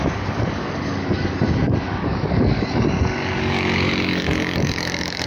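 Highway traffic: an approaching vehicle's engine hum and tyre hiss grow louder in the second half, with wind buffeting the microphone throughout.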